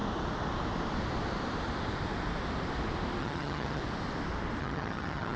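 Steady rushing outdoor ambience of a mountain valley, an even noise with no distinct events.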